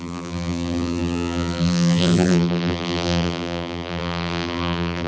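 Road vehicle's engine and road noise while travelling along a road, the engine sound swelling about two seconds in.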